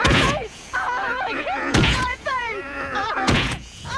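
Blows landing in a scuffle: three heavy thuds about a second and a half apart, with voices groaning and yelling between them.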